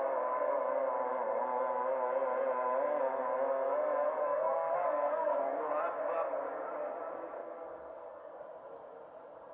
naplouse - apel à la prière
pendant le tournage de l'attentat film de ziad doueri
אזור יהודה והשומרון